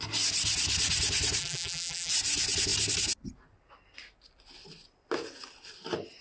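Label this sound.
hand sanding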